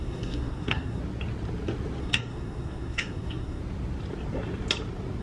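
Fingers picking meat from a boiled lobster tail: a few soft, wet squishes and four sharp little clicks spread through, the loudest about two seconds in.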